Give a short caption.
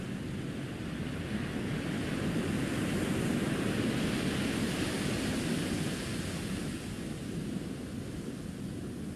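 Recorded ocean surf: waves rolling in and washing up a sandy beach, swelling and ebbing in long surges.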